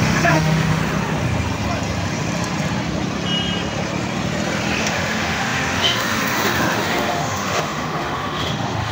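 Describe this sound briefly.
Roadside traffic noise with people's voices in the background.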